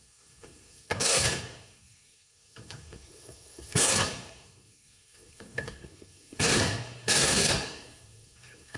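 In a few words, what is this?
impact wrench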